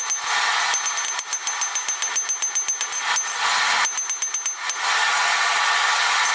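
Ball-peen hammer striking a hot mild steel bar on an anvil in sped-up, rapid strings of blows. The strings come at the start, about three seconds in and again near the end, with a steady rushing noise between and beneath them.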